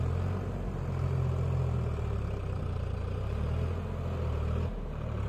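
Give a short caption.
Heavy diesel engine of a tractor running loud and close, its low pitch shifting up and down.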